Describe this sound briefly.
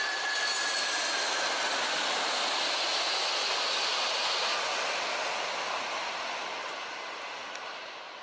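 Boeing 747-400F freighter's four turbofan engines on landing approach.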